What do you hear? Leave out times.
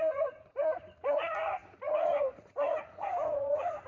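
Beagles bawling on a scent trail, the hound voice of dogs giving tongue as they run a track.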